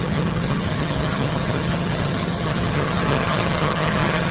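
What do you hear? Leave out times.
Rice husk powder biomass burner running, its flame and blower making a steady rushing noise, strongest in the low end.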